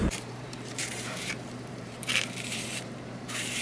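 Zucchini being twisted through a handheld spiral slicer, its blade cutting the zucchini into noodles in three short bursts about a second apart, over a low steady hum.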